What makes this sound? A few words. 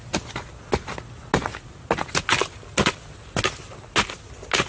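digging tool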